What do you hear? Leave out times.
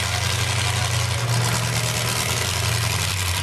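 Demolition derby car engines idling and running: a steady low drone under a wash of noise.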